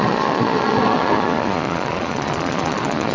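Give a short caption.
A tram running past on street rails, a dense rattling rumble with a faint squeal from the wheels.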